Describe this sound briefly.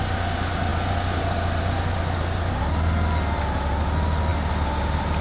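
Honda Gold Wing's flat-six engine running at low revs as the heavy touring bike creeps along, its low hum swelling slightly a few times. A thin whine wavers in pitch above it.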